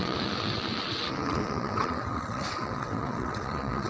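Outdoor road noise: a steady low rumble with a higher hiss that cuts off about a second in.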